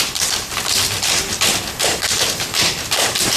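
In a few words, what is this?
percussion ensemble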